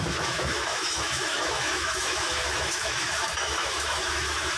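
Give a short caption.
Gas wok burner running under a wok of chili crab in sauce: a steady hiss with a low rumble that swells and drops away several times.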